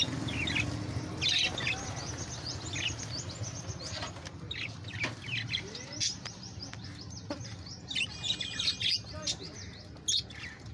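A flock of budgerigars chirping, in short high calls scattered throughout and coming in clusters, loudest near the start and again near the end; the keeper takes the birds to be frightened.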